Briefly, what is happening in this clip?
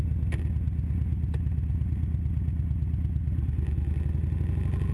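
2012 Victory Vegas 8-Ball's V-twin engine running at low street speed, heard from a handlebar-mounted camera.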